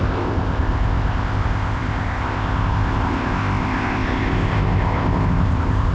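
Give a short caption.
Street traffic: a steady low engine rumble.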